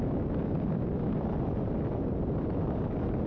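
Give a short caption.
Steady, loud wind buffeting a moving camera's microphone, a low rushing roar that drowns out other sound.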